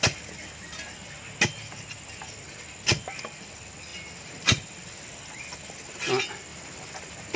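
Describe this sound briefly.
A long-handled digging spade being jabbed down into packed soil to dig a fence-post hole.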